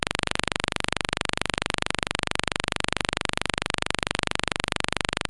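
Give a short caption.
Steady, even hiss that does not change and has no distinct events in it.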